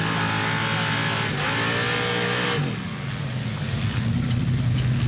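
Sand drag truck's open-header V8 engine revving hard under throttle, pitch dipping briefly about one and a half seconds in and climbing again, then backing off to a lower, steadier run a little after halfway.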